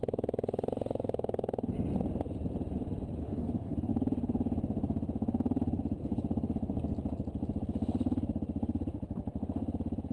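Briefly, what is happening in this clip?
Honda CRF230L dual-sport motorcycle's air-cooled single-cylinder four-stroke engine running under way, heard close from on the bike.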